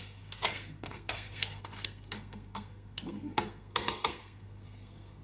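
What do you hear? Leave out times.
A spatula scraping and knocking against stainless steel bowls as beaten egg whites are scraped from a mixing bowl into a pot of corn batter: a string of metal clinks and scrapes.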